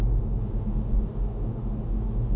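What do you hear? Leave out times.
Car cabin noise while driving: the engine and tyres make a steady low rumble.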